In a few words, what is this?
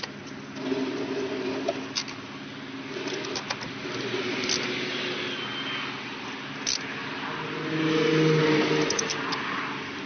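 ratchet wrench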